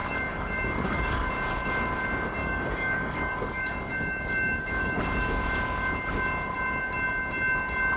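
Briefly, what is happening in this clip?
Railroad grade-crossing warning bells ringing continuously, several steady tones layered together over a low background rumble.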